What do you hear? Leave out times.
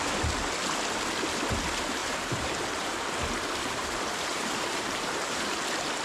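Shallow river riffle rushing over rocks: a steady rush of water, with a few dull knocks.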